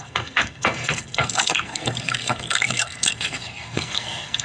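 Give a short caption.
Hands stirring and rubbing a basinful of small fish in water.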